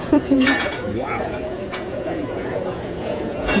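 Restaurant dining-room background of diners' chatter, with sharp clinks of dishes and cutlery, one about three-quarters of a second in and another near the end.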